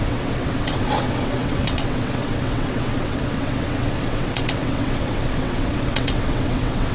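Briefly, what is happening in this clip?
Computer mouse buttons clicking: a dozen or so sharp clicks at irregular spacing, several in quick pairs, over a faint steady low hum.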